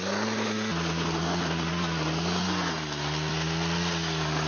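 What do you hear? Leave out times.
Backpack brush cutter's small engine running while cutting grass and weeds, its pitch wavering up and down as the cutting head takes the load.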